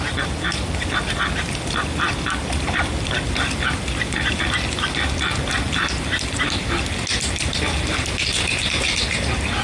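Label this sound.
duck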